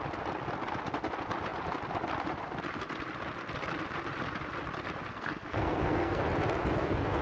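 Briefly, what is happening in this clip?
Wind rushing on the microphone.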